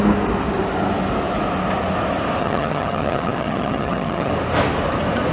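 Basel tram running past close by: the steady running noise of steel wheels on rails, with a sharp click about four and a half seconds in.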